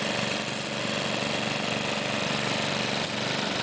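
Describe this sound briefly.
Honda GX-series small engine running steadily on propane, driving the pump of a 4-inch gold dredge.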